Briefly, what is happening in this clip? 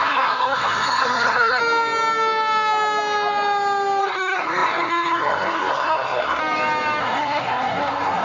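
A fire engine's mechanical siren winding down: one long tone with many overtones, falling slowly and evenly in pitch.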